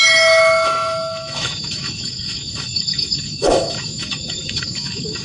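A single bell-like metallic ring starts suddenly just after the start and fades away over about a second and a half. Steady high insect chirring runs underneath, and there is a short dull thump about three and a half seconds in.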